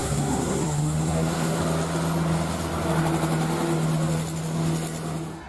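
Bus horn sounding one long, steady low note over background noise, cut off suddenly about five and a half seconds in.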